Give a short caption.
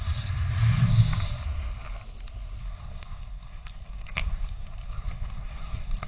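Wind buffeting an action camera's microphone as a snowboard rides through deep powder, with a low rushing rumble that swells and eases with each turn and a fainter hiss of the board through the snow.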